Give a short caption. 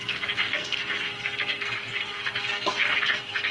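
Tofu pieces deep-frying in hot oil in a wok: a steady crackling sizzle full of tiny pops, with a few sharp clinks of a metal utensil against the wok or bowl.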